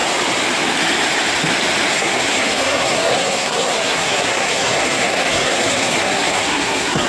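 Muddy floodwater rushing and churning below a concrete check dam, a steady rush with no change in pitch. There are two soft knocks, one about one and a half seconds in and one near the end.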